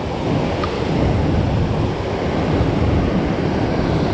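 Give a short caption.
River water rushing steadily, with wind buffeting the microphone.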